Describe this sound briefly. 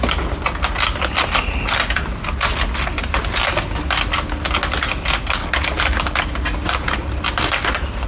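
Shopping trolley rattling as it is pushed along, a really noisy, fast run of clicks and clatter, with a low rumble underneath.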